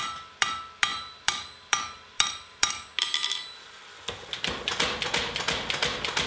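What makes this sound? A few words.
hammer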